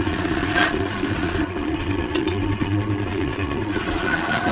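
BURT wood lathe running with a steady hum while a hand-held gouge cuts into a spinning coconut-wood log, a rasping scrape of the tool on the wood. The scraping eases off for about two seconds in the middle and picks up again near the end.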